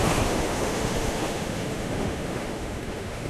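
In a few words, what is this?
ocean waves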